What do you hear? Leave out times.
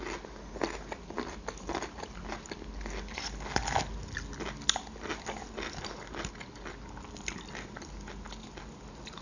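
Close-miked eating of grilled chicken: biting, crunching and chewing of its crispy skin and meat, with many irregular sharp crackles and smacks.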